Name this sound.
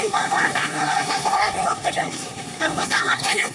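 speech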